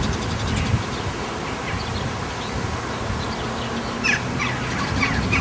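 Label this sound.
bird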